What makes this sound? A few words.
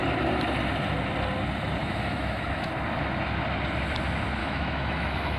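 truck engine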